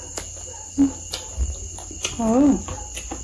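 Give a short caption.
Insects trilling steadily in a high, continuous chorus, with scattered small clicks.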